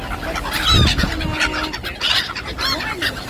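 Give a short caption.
A flock of black-headed gulls calling constantly, many short overlapping cries at once.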